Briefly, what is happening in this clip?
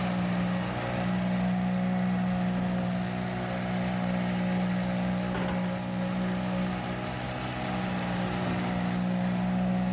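Concrete pump truck's diesel engine running steadily at a constant high speed while it pumps concrete into the wall forms.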